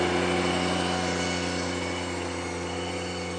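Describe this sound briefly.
Ventrac 4500 compact tractor's engine running steadily under load while its power rake churns loose soil and sod.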